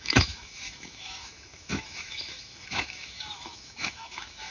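A long-handled hand hoe chopping into soil: four dull strikes about a second apart, the first the loudest.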